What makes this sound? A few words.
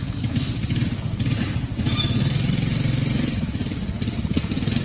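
engine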